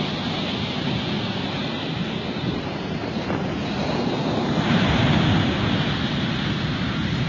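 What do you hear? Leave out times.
Ocean surf breaking on a beach, a continuous rushing wash with wind buffeting the microphone.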